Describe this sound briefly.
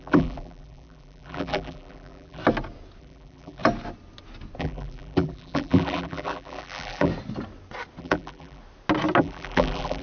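Kitchen knife slicing mushrooms on a small cutting board.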